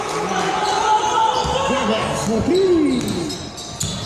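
A basketball bouncing on a hardwood gym floor during a game, with a few low thuds. Players shout to each other over it.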